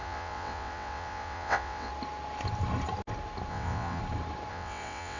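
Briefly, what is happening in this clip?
A scuba diver's regulator breathing underwater.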